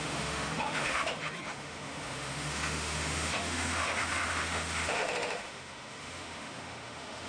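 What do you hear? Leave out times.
Nissan Patrol wagon's engine working at low speed as it crawls over rock ledges, the revs rising and falling.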